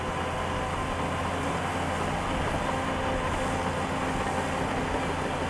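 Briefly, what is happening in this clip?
Heavy diesel engines of earthmoving machinery, dump trucks and a bulldozer, running steadily under load, with a few faint wavering whining tones over the engine noise.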